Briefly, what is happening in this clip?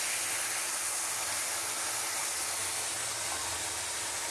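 Marinated pork chops sizzling steadily in hot oil and margarine in a frying pan as more chops are laid in, with a steady low hum underneath.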